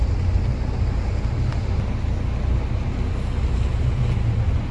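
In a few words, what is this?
rain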